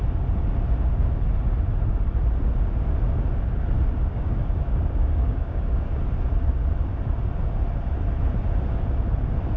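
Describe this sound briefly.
Steady wind rush and low rumble on the microphone of a 3000-watt DIY e-bike riding fast on pavement, with a thin steady whine running underneath.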